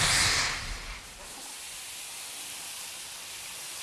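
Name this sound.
hiss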